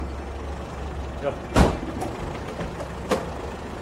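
A car door shutting with a single loud slam about two seconds in, over a low steady engine idle. A lighter knock follows about a second and a half later.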